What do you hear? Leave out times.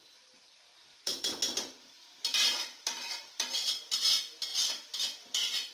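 Metal slotted turner scraping and clinking against the inside of an aluminium pressure cooker as chicken is stirred and browned in oil, with a low sizzle of frying underneath.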